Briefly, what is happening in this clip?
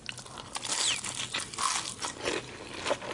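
Close-miked eating of crisp battered fried fish and thick-cut chips: a run of irregular crunchy bites with chewing in between.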